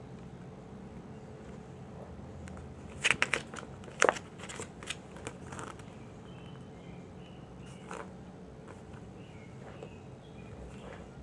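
Glossy paper pages of a CD booklet being handled and turned: a quick cluster of sharp crackles and snaps about three to five seconds in, then two single ones later, over a faint steady hum.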